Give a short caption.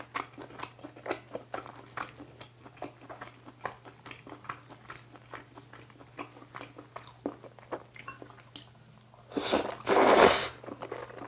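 Close-miked eating of jjapaghetti noodles and chunks of beef sirloin.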